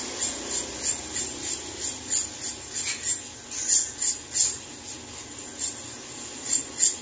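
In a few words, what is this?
file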